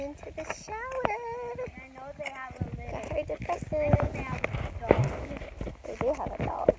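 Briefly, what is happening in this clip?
Young children's high voices chattering without clear words, with footsteps and light knocks from walking.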